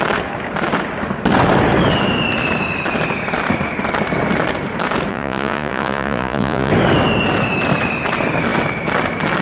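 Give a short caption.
Mascletà firecrackers going off in rapid, continuous volleys of sharp bangs.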